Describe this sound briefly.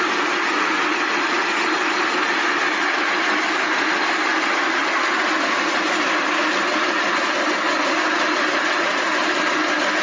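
Rope braiding machine running steadily: a loud, even mechanical noise with a steady hum in it, unchanging throughout.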